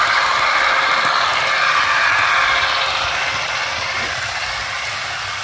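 O-gauge model diesel locomotive pulling a train of well cars on three-rail track, with a steady running and rolling noise that fades gradually from about two and a half seconds in as the train moves away around the curve.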